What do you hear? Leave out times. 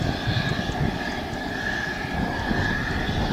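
Mitsubishi F-2B fighter's F110 turbofan running at idle as the jet taxis past: a steady high whine over a low rumble.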